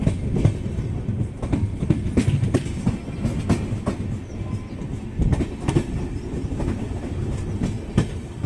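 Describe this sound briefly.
Wheels of a moving passenger train coach running over track and points: a steady rumble with irregular clickety-clack as the wheels cross rail joints and switches.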